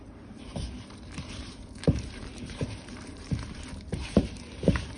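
Hand squeezing and working a shaggy flour-and-water dough in a plastic bowl: soft, irregular squishes and taps that start about two seconds in and come roughly every half second.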